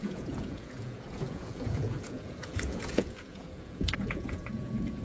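Wind rumbling on the microphone aboard a small boat at sea, with a few sharp clicks and knocks scattered through it, the loudest about two and a half seconds in.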